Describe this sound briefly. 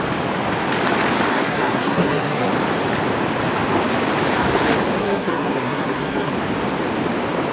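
Sea surf rushing and breaking against a rocky shore, a continuous wash that swells a little now and then.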